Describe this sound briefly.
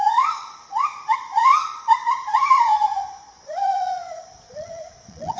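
Lar gibbon (white-handed gibbon) calling.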